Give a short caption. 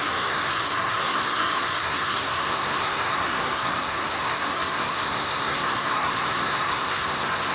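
Large Tong Yang band sawmill running steadily with no cut under way, a constant machine drone with a steady hum. A couple of faint knocks sound along the way.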